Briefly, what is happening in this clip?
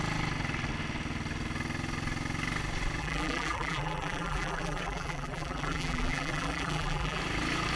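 Enduro dirt bike engine being ridden on a dirt trail, its revs rising and falling again and again as the rider opens and closes the throttle, with sharp knocks from the bike over bumps.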